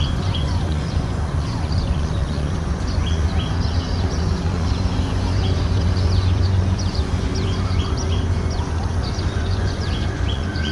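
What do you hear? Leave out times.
Distant diesel freight locomotive running with a low steady drone as it approaches.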